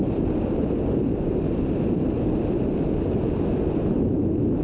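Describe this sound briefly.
Steady low wind rumble buffeting an action camera's microphone while skiing fast downhill, mixed with skis carving on groomed snow.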